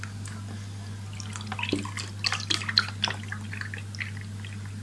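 Small irregular drips and splashes of liquid, clustered in the middle few seconds, over a steady low hum.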